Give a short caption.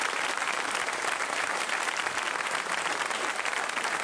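Studio audience applauding: many hands clapping at a steady level.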